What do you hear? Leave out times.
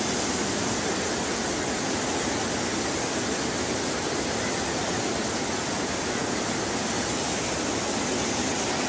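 Muddy floodwater rushing down a swollen river channel: a steady, even rush of churning water that holds at one level throughout.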